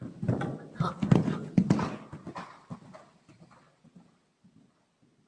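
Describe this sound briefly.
Horse's hooves striking the sand footing of an indoor arena.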